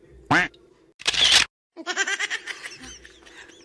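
A group of people's voices: a short loud exclamation, a brief sharp burst of noise about a second later, then several people chattering and laughing together.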